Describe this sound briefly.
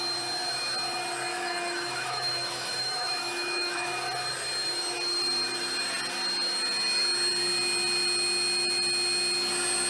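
Junior upright vacuum cleaner running as it is pushed over carpet, a steady motor whine over the rush of air.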